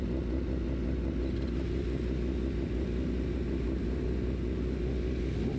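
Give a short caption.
BMW S1000RR inline-four idling steadily.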